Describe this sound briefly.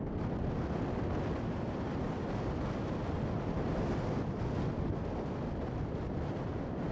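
Wind buffeting the microphone, a loud, steady rushing noise.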